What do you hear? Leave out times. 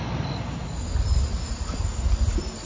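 Insects calling: a slow, even run of short high chirps.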